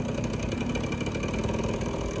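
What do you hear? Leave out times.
A vehicle engine running steadily under a constant low rumble, with a steady hum that neither rises nor falls much.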